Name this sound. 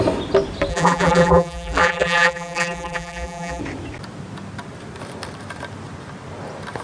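wooden beam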